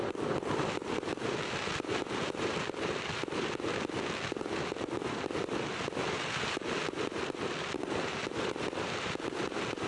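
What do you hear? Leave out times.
JW417-CB Show of Fireworks multi-shot firework battery firing shot after shot in rapid succession.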